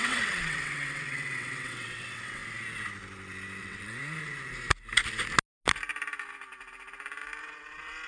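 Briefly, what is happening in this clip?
Turbocharged snowmobile engine under hard throttle, its pitch rising and falling again and again as the rider works the throttle.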